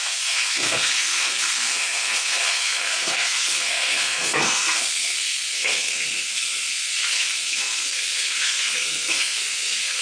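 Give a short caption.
Kitchen tap running steadily into the sink while a pan is washed, with occasional knocks and clatter of cookware against the sink.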